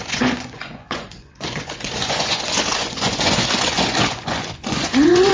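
Shiny plastic wrapper crinkling and crumpling in the hands as it is pulled open to free a small toy doll, the crackle stopping and starting.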